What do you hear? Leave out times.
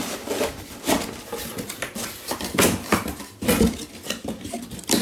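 Handling of packaging.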